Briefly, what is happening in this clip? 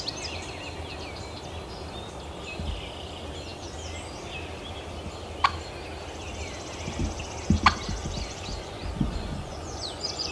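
Young wild hen turkey clucking.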